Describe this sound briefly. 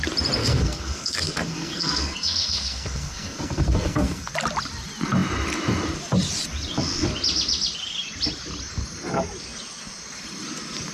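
Scattered knocks and handling sounds on a small plastic boat while fishing, over a faint outdoor background.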